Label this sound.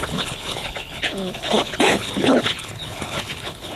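dog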